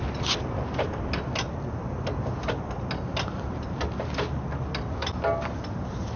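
Irregular metal clicks and knocks from old iron machinery being worked by hand, with a short squeaky ring about five seconds in, over a steady low rumble.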